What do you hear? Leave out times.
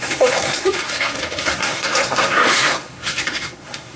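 A small dog panting.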